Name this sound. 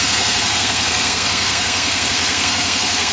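band sawmill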